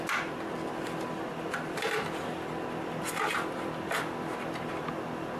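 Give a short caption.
Hard plastic scale-model parts being handled and test-fitted: an LED light bar and its plastic base pressed onto a plastic truck-cab roof, with irregular small clicks, taps and rubbing.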